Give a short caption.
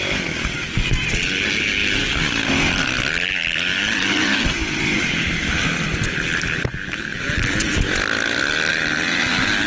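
Kawasaki motocross bike's engine heard from its own handlebars, revving up and down with the throttle as it races over the dirt track, with repeated knocks from the bumps.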